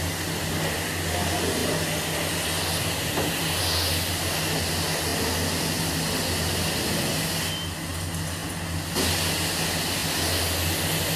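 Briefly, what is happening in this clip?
High-pressure water spray from a self-serve car wash wand hissing steadily onto a car body over a constant low drone.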